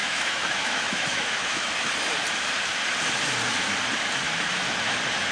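Footsteps of hikers on a rocky dirt trail, faint under a steady rushing hiss.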